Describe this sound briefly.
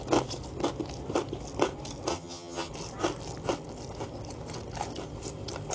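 Close-miked chewing of beef-foot tendon and fat with rice, with many sharp, wet mouth clicks and smacks.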